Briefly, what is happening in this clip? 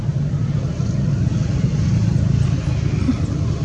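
A motor vehicle engine drones steadily and low.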